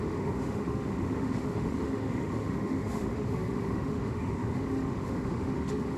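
Steady drone of an airliner cabin, from the engines and ventilation, with a low even hum.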